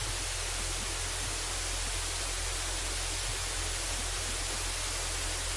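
Steady, loud hiss of noise with a low hum underneath, unchanging throughout, with no distinct events.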